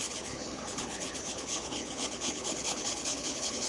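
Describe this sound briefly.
Felt-tip marker scribbling rapidly back and forth on paper, colouring in an area in quick scratchy strokes, with a couple of short pauses.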